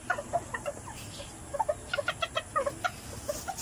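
Serama bantam chickens clucking: short notes scattered throughout, with a quick run of them a little past two seconds in.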